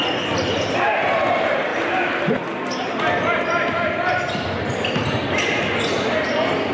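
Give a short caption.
Live gym sound of a basketball game: a ball dribbled on the hardwood court amid crowd chatter in a large echoing hall, with short high sneaker squeaks scattered throughout.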